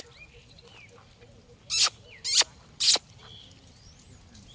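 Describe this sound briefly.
Sharp, loud claps.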